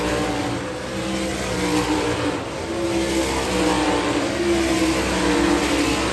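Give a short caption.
A pack of dirt-track race cars running laps.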